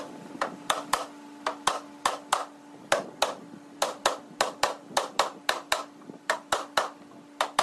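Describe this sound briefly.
A hammer strikes red hardwood boards, knocking the cabinet's partition joints together in quick runs of blows with short pauses. A steady low hum runs underneath.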